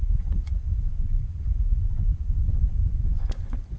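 Wind buffeting the microphone on a small boat on open water: a loud, uneven low rumble with no steady engine tone, and a couple of faint ticks near the end.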